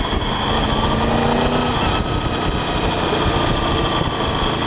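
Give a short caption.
Motorcycle engine running on the move, heard through heavy wind rush on a bike-mounted camera's microphone. Its note rises and falls a few times.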